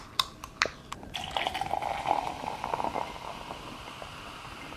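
A cola can's tab popping open with a sharp crack and a short hiss, then a few light clicks. About one and a half seconds in, the cola is poured into a tall glass, splashing and foaming, and it fades to a soft fizz.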